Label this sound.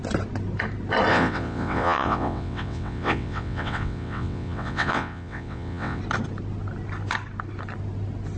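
plastic toy pieces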